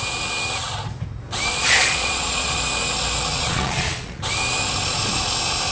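Electric espresso grinder running, grinding coffee into a hand-held portafilter, with a steady whine. The motor cuts out briefly about one and a half seconds in and again about four and a half seconds in, then starts again each time.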